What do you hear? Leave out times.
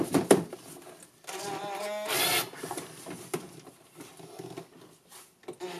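Hand tools working at the Torx screws of a golf cart's plastic air filter housing: irregular clicking, scraping and rattling.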